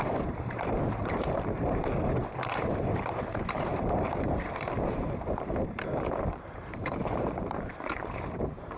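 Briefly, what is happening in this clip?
Fischer cross-country skis skating on a packed snow track: a continuous swish and scrape of ski bases and edges on snow, with regular sharp clicks of pole tips planting, the skier's own and those of racers close ahead.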